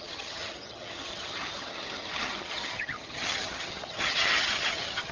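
Skis scraping and hissing on snow through slalom turns, swelling with each turn about once a second and growing louder towards the end.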